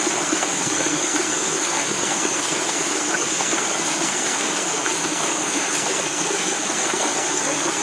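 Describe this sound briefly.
Shallow river running over stones: a steady rush of flowing water.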